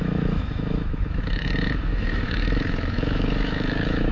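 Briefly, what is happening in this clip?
Motocross dirt bikes running on a track, more than one engine at once, their pitch repeatedly rising and falling as they rev up and back off.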